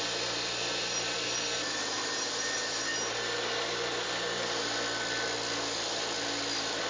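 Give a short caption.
Bench grinder's wire wheel running steadily with a motor hum while the steel head of a Collins splitting axe is held to it, the bristles scrubbing off paint and rust.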